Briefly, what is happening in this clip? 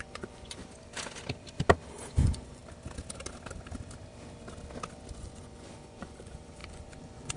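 Scattered light clicks and taps of hands and small tools working on a sewing machine during cleaning.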